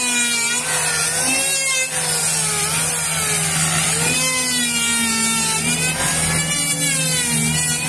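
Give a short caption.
Handheld electric planer running as it shaves a wide wooden board.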